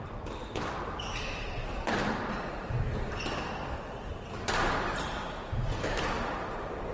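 Squash rally: sharp hits of the ball off rackets and the walls, about one every one to two seconds, with short high squeaks of court shoes on the wooden floor between them.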